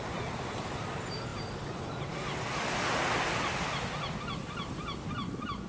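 Wind rushing over the camera microphone on a moving scooter, a steady roar reaching from low to high pitches. Over the second half comes a run of short, quickly repeated high chirps.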